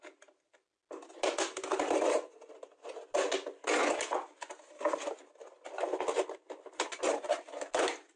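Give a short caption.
Utility knife slicing through a thin plastic milk bottle, with the plastic crackling and crinkling as it flexes.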